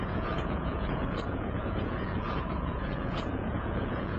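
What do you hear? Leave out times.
Steady, loud rumbling noise with no clear tone, flecked with faint crackles.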